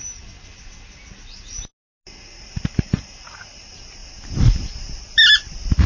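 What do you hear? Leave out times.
Rainbow lorikeets calling.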